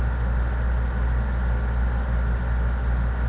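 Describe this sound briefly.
A steady low hum that does not change, with a faint thin tone above it.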